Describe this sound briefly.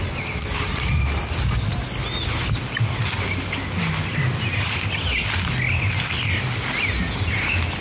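Helmeted guineafowl keets giving short, high peeping calls, many of them overlapping, with footsteps rustling through grass.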